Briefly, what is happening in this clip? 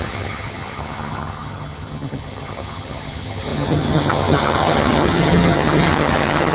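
Sea waves breaking and washing over a rocky shore.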